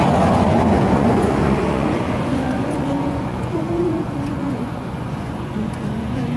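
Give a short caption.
Road traffic: a motor vehicle passes.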